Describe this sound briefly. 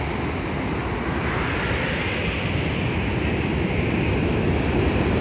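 Heavy typhoon swell: large waves breaking and crashing in a continuous low rumble of surf.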